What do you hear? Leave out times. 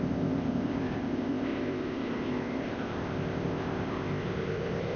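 Limited Late Model race car's engine at racing speed, heard from on board the car.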